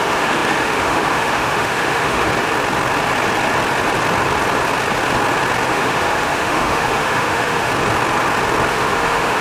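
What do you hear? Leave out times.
Steady driving noise inside a car cabin cruising at about 90 km/h on wet asphalt: tyre hiss and engine running at a constant pace, with no change in speed.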